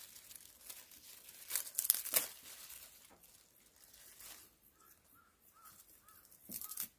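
Fresh herb leaves and stems rustling and crackling as they are handled, broken and stuffed by hand into a ceramic teapot. The loudest rustling comes about two seconds in, with another short burst near the end.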